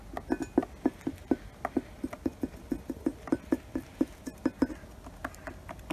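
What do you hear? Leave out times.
Cockatiel pecking seed from a small white dish.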